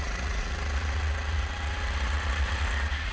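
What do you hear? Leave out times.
Go-kart engine heard on board from the driver's helmet at racing speed, its note dropping and climbing again a few times as the driver lifts off for corners and accelerates out. Heavy wind rumble on the microphone runs underneath.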